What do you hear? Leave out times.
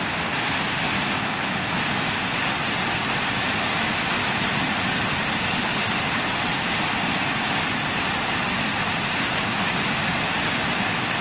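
Muddy floodwater of a river in spate pouring over a weir: a loud, steady rush of churning water.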